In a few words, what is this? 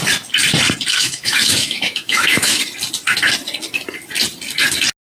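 drinking fountain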